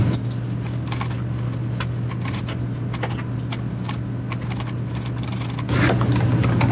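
Computer keyboard typing: faint scattered keystrokes that grow denser and louder from about five and a half seconds in, as a text formatting tag is keyed into a label.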